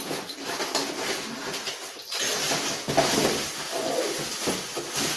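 Plastic wrapping crinkling and rustling, and cardboard scraping, as a plastic-wrapped grass cutter part is slid out of its long cardboard box; the rustle eases off near the end.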